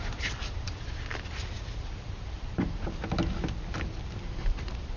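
Scattered light clicks and taps of metal pliers being handled and gripping at the fuel-line fitting on a small engine's gas tank.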